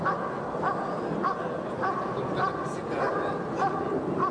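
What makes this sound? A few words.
dog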